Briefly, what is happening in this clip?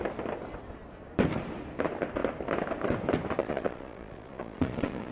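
Aerial fireworks going off: clusters of quick crackling pops.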